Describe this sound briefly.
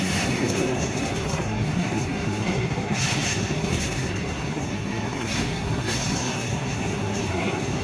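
Covered hopper cars rolling slowly past during a switching move, their steel wheels rumbling and clacking over the rail.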